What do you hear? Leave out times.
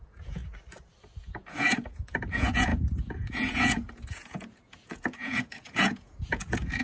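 Draw knife shaving black locust peg stock clamped in a shave horse: a series of rasping pull strokes of the blade along the wood.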